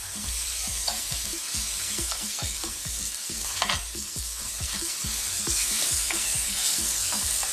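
Bacon and tinned tomato sauce sizzling in a wok on high heat, with a utensil knocking and scraping against the pan many times in quick, irregular strokes as the whole tomatoes are broken up. The sizzle grows a little louder partway through.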